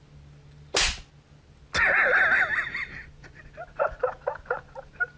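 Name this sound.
laughter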